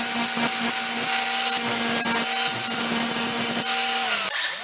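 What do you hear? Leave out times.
Greenworks angle grinder running steadily with a constant motor whine while its disc grinds the steel end of a wrench.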